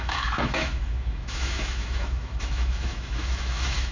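Plastic packaging rustling and crinkling as a garment steamer's wrapped hose and parts are handled and unpacked, with two sharp knocks in the first second. A low steady hum runs underneath.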